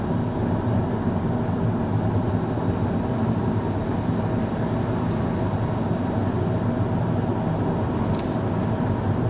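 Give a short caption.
Car cabin road noise at highway speed.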